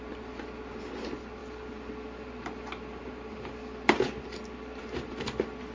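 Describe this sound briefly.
Plastic catches of a car instrument cluster's back cover being pried loose with a screwdriver: scattered sharp clicks and snaps of plastic on plastic, with scraping between them. A steady hum runs underneath.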